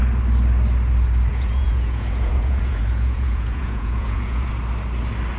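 Steady low rumble with an even hiss of outdoor background noise, without any distinct knocks or splashes standing out.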